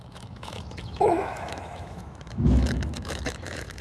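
Handling noises: rustling and light clicks as a sling's cords and a wrapped practice ball are picked up, with a dull thump about two and a half seconds in and a run of small clicks near the end.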